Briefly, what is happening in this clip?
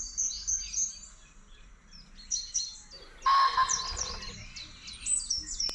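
Birds chirping and singing in many short calls and trills.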